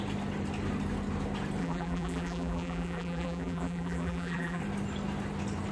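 Aquarium water circulation: a steady low hum from the tank's pump or filter, with trickling and dripping water and faint scattered ticks.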